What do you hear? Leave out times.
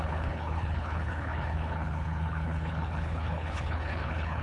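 An engine idling steadily nearby: a constant low hum that does not change in pitch.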